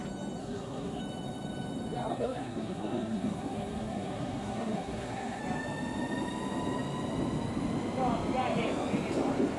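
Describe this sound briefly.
High-speed trains rushing past at speed, including a Eurostar, with loud steady wind and rail noise.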